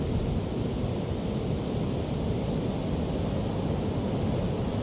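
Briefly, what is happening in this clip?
Ocean surf breaking and washing in, with wind rumbling on the microphone.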